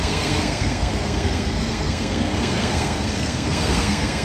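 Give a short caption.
Long string of autorack freight cars rolling past close by: the loud, steady rumble of steel wheels on rail.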